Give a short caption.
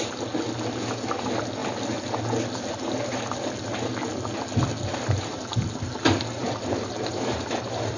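A thick tomato-based okra and lamb stew bubbling in a large pot: a steady run of small pops and plops over a low hum, with a ladle now and then lifting and pouring sauce back in.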